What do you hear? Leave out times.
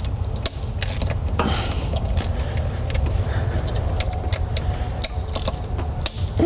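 Small ratchet clicking in short, irregular strokes as T27 Torx screws on the 6R140 transmission's solenoid retainer plate are loosened, over a steady low hum.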